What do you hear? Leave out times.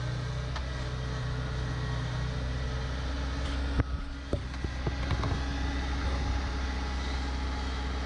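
Kubota DC70 combine harvester's diesel engine running steadily as the tracked machine moves along.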